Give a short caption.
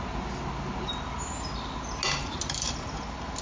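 Scattered light clicks and clinks of kitchen utensils: metal tongs handling chicken in a cast iron skillet and a silicone basting brush against a glass measuring cup.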